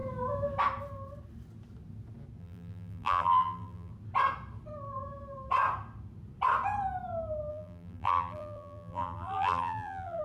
Sound effects > Animals
Dog Whining 4
This is the sound of a 10 year-old small, male Poodle/Chihuahua mix that is whining. Another dog can be heard sympathetically whining periodically.